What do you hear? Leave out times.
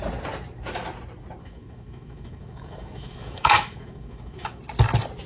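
Handling clicks and knocks of a makeup brush holder being picked up and set down on a mirrored glass tray: a few light taps.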